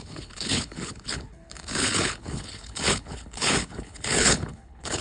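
The coated fabric of an inflatable air cushion's cover is pulled and rubbed by hand, giving about ten scraping, rustling strokes roughly half a second apart.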